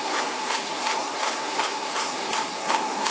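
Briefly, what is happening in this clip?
Milling machine fly-cutting the teeth of a worm wheel.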